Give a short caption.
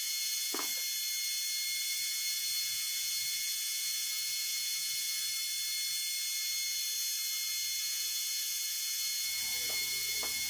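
A steady high-pitched hiss with several constant whining tones, unchanging throughout, with faint voices now and then.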